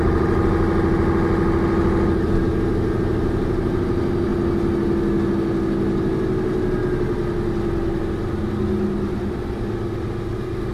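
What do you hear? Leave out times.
Mercedes-Benz O405 N2 city bus engine running with a steady drone.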